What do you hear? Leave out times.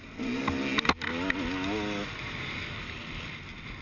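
Dirt bike engine revving up and down in repeated bursts under race riding.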